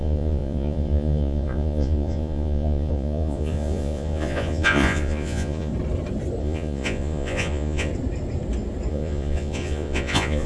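Steady low outdoor rumble with a few faint clicks, and one brief louder rustle about four and a half seconds in.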